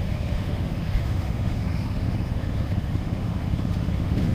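Wind buffeting the microphone: a steady, fluttering low rumble with a faint outdoor hiss above it, and one small tap about a second in.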